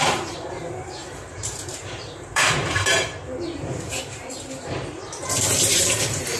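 A few sharp knocks, the two loudest about two seconds in, then water being poured out of a bowl into a stainless-steel sink for about a second near the end: the soaking water drained off the rice.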